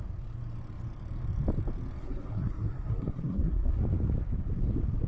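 Wind buffeting the microphone during a ride, a steady low rumble with short irregular thumps.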